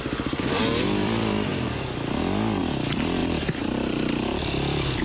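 300 cc two-stroke enduro motorcycle engine chugging at low revs, then, from about half a second in, the throttle opened and closed again and again so the engine's pitch swells up and falls back several times.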